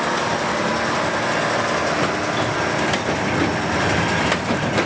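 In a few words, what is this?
tractor engine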